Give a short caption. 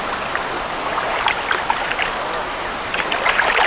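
A steady wash of shallow river water.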